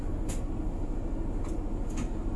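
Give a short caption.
Keihan route bus running along, heard from inside the cabin: a steady hum of engine and road noise.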